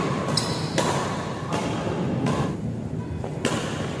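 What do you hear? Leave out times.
Badminton rackets hitting a shuttlecock in a fast doubles rally: sharp, irregular hits that echo in a large hall. Short high squeaks from shoes on the court mat come in now and then.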